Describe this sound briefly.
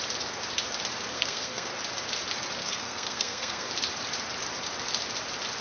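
A steady crackling hiss, like light rain on a surface, with no other sound standing out.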